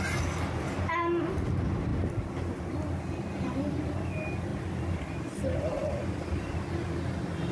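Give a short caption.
Gas stove burner running under a frying pan with a steady low rumble, with a few light clinks of a utensil against the metal pan.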